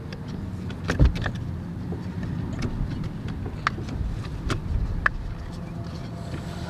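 A rubber-backed aluminium pedal cover being stretched and pressed onto a car's brake pedal: a handful of sharp clicks and taps with rubbing, and a brief rustle near the end, over a steady low hum.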